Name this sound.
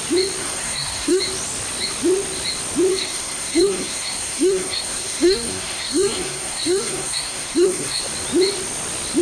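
animal call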